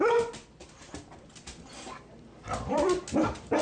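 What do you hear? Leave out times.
Pet dog barking and whining in short bursts.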